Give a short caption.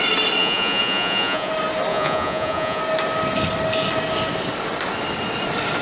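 Railway yard sound: a train running, its steel wheels squealing on the rails in long held tones that shift in pitch, over a steady rumble and hiss.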